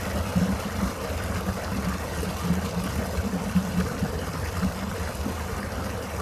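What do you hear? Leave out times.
Stream water rushing and splashing over rocks, a steady noise.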